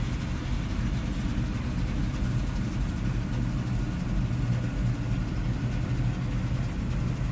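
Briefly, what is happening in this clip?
Combine harvester running steadily while harvesting, heard from inside the cab as an even low engine drone.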